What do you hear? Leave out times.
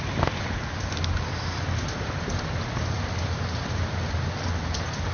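Steady rain falling, with scattered sharper ticks of drops striking nearby surfaces.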